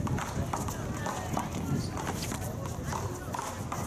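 Indistinct talk from people around an outdoor court, with scattered short, sharp knocks.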